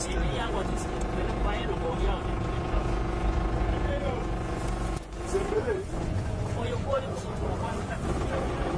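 People talking over a car engine running steadily, with a short break about five seconds in.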